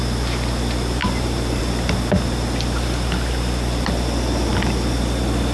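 North American beaver feeding at a fallen tree in the water: a handful of short sharp clicks and snaps of gnawing and twigs breaking, about six in all, the loudest about two and a half seconds in, over a steady high hiss.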